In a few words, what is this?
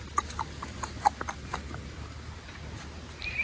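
animal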